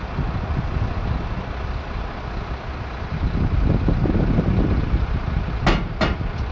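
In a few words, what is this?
truck engine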